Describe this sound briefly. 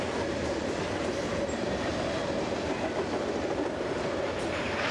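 Loaded covered hopper grain cars of a freight train rolling past on steel wheels, a steady rumble of wheel-on-rail noise.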